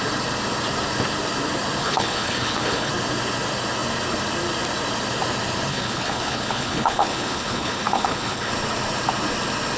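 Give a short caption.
Steady machine-like hum and hiss, broken by a few short sharp clicks scattered through it, two of them in quick pairs.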